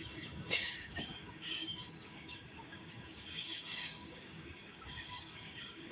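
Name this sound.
freight train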